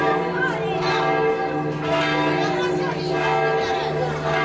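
Church bells ringing in an unbroken peal, with voices of a crowd over it.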